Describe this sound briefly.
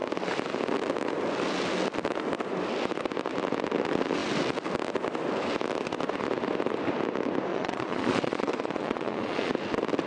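Aerial fireworks display: a continuous, dense din of bursting shells, with frequent sharper bangs standing out all the way through.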